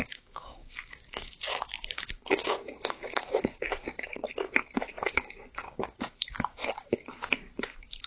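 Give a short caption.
Close-miked biting and chewing of a Baskin-Robbins ice jeolpyeon, a frozen rice cake filled with red-bean ice cream: a dense, irregular run of quick mouth clicks and crackles.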